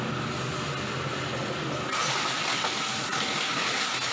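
Wood bark and coconut shell grinder machine running, a steady mechanical din with a constant whine through it. About two seconds in, a hissier grinding noise rises over it.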